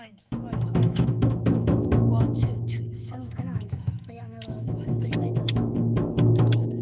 gotha, kjz big palais, projektraum "bild + ton" - lauschen beim trommelworkshop
trommelworkshop mit kindern im projektraum des medienprojektes "bild + ton"